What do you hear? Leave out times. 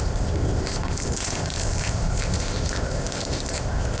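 Billiard-hall room sound: a steady low hum with scattered sharp clicks and knocks.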